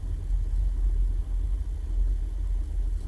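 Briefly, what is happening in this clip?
A steady low rumble of background noise, with no speech and no distinct events.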